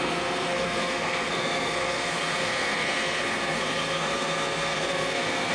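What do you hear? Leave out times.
Bandsaw running steadily as it cuts a circle out of a board blank rotated by hand on a pivot-pin jig.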